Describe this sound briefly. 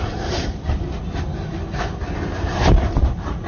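Handling noises.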